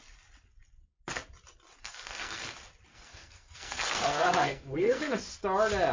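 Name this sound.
bubble wrap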